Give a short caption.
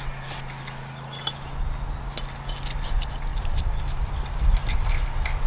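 Clay bricks being handled and set down on soil, with scattered short clinks and scrapes, over a steady low hum and rumble.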